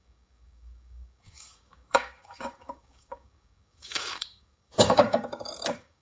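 Handling sounds at a wooden table: a few sharp knocks and clicks as the watch on its cushion is set down, a short rustle, then about a second of dense rustling and clatter.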